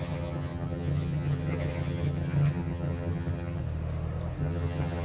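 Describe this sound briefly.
Kato crawler excavator's diesel engine running steadily at working speed, its note rising and dipping a little as it works.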